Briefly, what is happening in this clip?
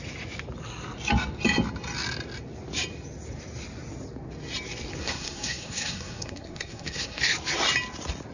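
Metal brake parts and hand tools clinking and scraping as a car's front brake caliper and rotor are taken off the hub. There are a few sharp clinks.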